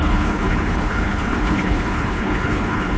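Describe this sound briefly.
Steady background hum with a low rumble and a few constant tones, broken by a handful of faint clicks.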